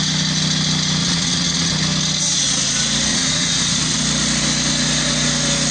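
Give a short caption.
Lucas Mill portable sawmill running, its petrol engine driving the circular blade through a log lengthwise.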